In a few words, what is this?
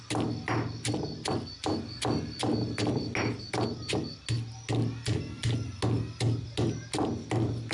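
mortar and pestle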